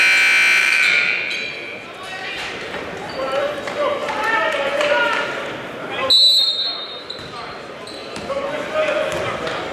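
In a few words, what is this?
buzzer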